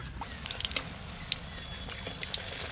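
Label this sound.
frying oil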